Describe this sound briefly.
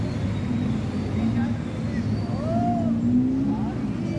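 Street ambience: a steady rumble of road traffic with the indistinct voices of passing pedestrians rising and falling.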